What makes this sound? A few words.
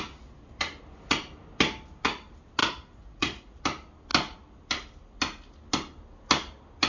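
ice chipping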